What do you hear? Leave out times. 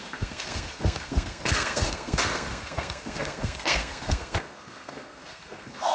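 Footsteps and scuffing on a hard, gritty floor inside an abandoned building.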